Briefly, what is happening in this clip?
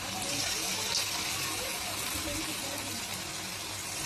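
Hot oil in a kadhai sizzling steadily as balls of cabbage batter for veg Manchurian are dropped in by hand and deep-fry.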